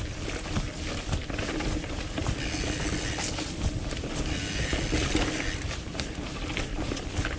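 Mountain bike rolling down a dirt forest trail: tyres running over the dirt with the frame and parts rattling and knocking over roots and bumps, in a steady rumble with many short clicks.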